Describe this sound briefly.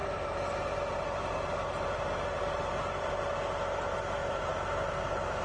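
Tractor engine running steadily as it pulls a 4.5-metre Agricola precision seed drill sowing onions, with the drill's sowing units working.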